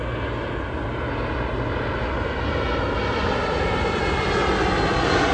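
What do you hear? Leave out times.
Embraer E175 regional jet passing on its landing.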